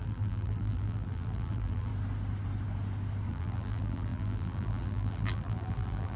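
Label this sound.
engine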